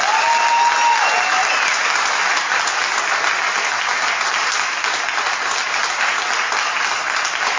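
Audience applauding, with a brief cheer in the first two seconds.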